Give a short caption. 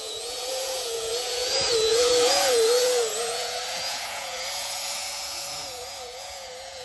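Electric ducted-fan RC model jet whining as it flies, the fan's pitch wavering up and down with the throttle.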